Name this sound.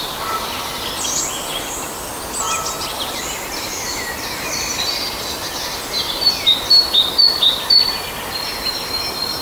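bird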